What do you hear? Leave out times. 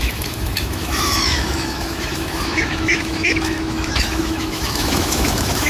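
Ducks quacking and other waterbirds calling in short scattered calls.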